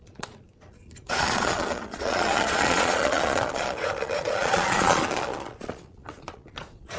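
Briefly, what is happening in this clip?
Light clicks and handling of a model steam locomotive on the track.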